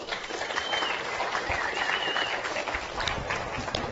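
Congregation applauding.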